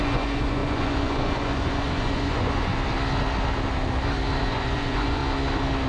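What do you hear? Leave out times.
Suzuki GSX-R125's single-cylinder four-stroke engine heard from onboard the moving motorcycle.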